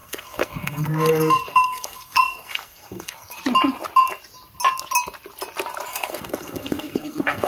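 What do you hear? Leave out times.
Small metal bells on the necks of long-haired goats clinking on and off as the goats feed from a metal basin, mixed with short clicks and knocks.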